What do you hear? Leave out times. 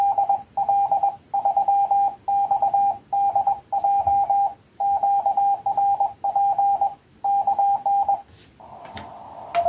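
Morse code from a QCX mini 5 W CW transceiver on 20 m.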